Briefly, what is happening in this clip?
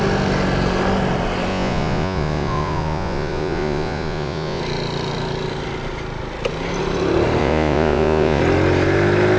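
GY6 single-cylinder four-stroke scooter engine pulling away and riding.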